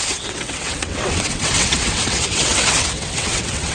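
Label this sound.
rustling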